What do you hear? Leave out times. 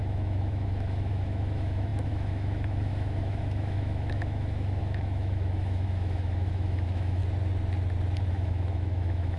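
Polaris Ranger XP 900 side-by-side driving, its engine running at a steady low drone, with a few light clicks and rattles.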